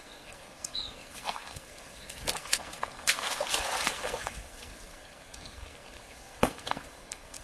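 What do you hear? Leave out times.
Hands and feet stirring shallow muddy water: scattered small splashes, sloshes and trickles.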